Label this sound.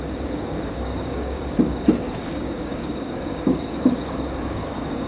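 fireworks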